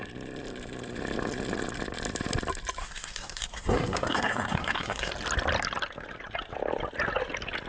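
Underwater water noise: a soft, even wash of moving water with many faint crackling clicks, and a dull knock about three and a half seconds in.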